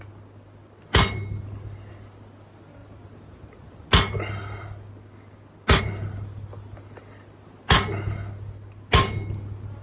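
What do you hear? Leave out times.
A hammer drives a hand-held chisel into a red-hot bar on an anvil, splitting the bar.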